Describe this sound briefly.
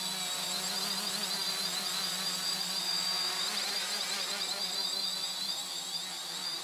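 Quadcopter with four Cobra 2217 950kv brushless motors spinning 10x4.5 propellers, flying with a steady whine.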